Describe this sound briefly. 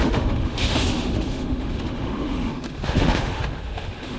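Santa Cruz mountain bike descending a dirt singletrack: tyres rolling over dirt and roots with many clicks, knocks and rattles from the bike, under a low wind rumble on the microphone.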